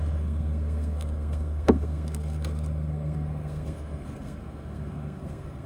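A single sharp knock of wooden hive equipment about two seconds in, as the hive is put back together. It comes over a low steady hum that fades after about four seconds.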